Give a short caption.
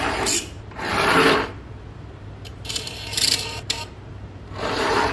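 Micro RC pickup truck, a 1:67-scale Toyota Hilux diecast converted to radio control, driving in spurts on a wooden tabletop: the raspy whir of its tiny drive motor and wheels on the wood. It starts and stops many times.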